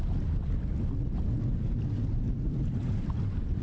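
Steady wind rumbling on the microphone, with small waves washing onto the beach underneath.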